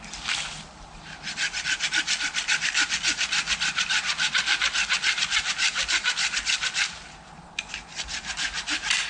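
Wood being cut with a hand saw in quick, even back-and-forth strokes for about five seconds, then a short pause and a second, shorter run of strokes.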